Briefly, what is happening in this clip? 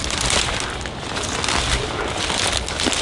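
Footsteps pushing through woodland undergrowth: dry twigs and brash crackling and snapping underfoot amid the rustle of leaves.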